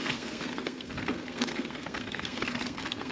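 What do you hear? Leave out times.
Mountain bike riding down a rocky, sandy dirt trail: a continuous crackling rush of tyres on loose ground, full of small knocks and rattles, with a steady low hum underneath.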